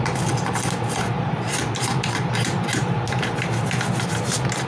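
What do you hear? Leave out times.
Toothbrush bristles scrubbing carbon soot off a circuit board, a quick run of small scratchy clicks.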